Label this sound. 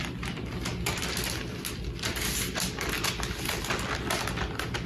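paper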